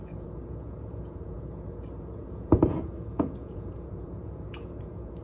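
Two sharp knocks about half a second apart, a little over two and a half seconds in, the first with a brief ring, over a steady low hum.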